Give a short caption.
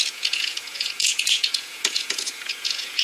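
Thin plastic shell of a Hatchimals CollEGGtibles toy egg being cracked and peeled off by hand: irregular crackles and sharp snaps, close up.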